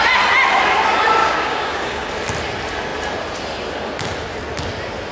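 A basketball bouncing on a hardwood court, about four single sharp knocks spread over the second half, as the shooter dribbles before her free throw. Under it is the steady murmur of an arena crowd, with voices calling out near the start.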